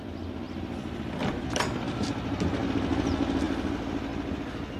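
A front door unlatched and opened: two short clicks about one to one and a half seconds in, over a steady low background hum.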